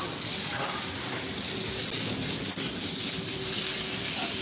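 Water spraying steadily from a garden hose onto grass and plants, an even hiss, with a single sharp click a little past halfway through.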